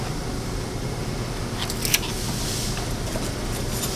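Steady low mechanical hum of room background noise, with a couple of light clicks about two seconds in.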